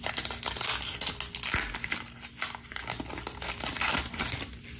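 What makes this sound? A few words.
card pack wrapper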